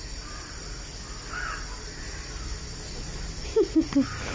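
Outdoor background with a steady high insect buzz and faint chirps. Near the end there are three short, loud bird calls in quick succession.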